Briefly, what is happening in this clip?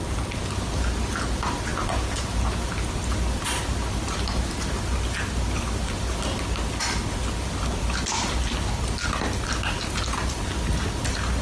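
Shiba Inu eating dry kibble off the floor: faint, irregular crunches and clicks as it picks up and chews the pellets.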